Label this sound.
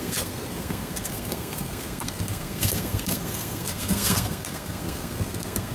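tweezers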